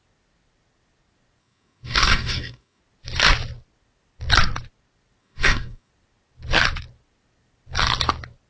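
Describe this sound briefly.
A series of short crackling noise bursts, thirteen in all, with dead silence between them. The first is the loudest.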